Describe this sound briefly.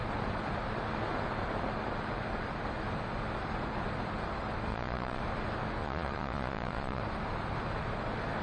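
Single-engine light aircraft in flight: the propeller engine drones steadily with a low, even hum under a loud rush of air over the outside-mounted camera.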